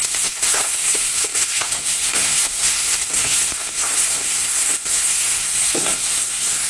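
Julienned carrots sizzling in hot oil in a frying pan, with a wooden spatula stirring them and scraping against the pan in short, irregular strokes.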